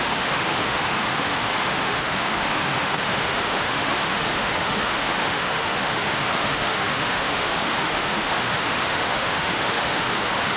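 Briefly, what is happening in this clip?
Steady, even rushing noise of running water.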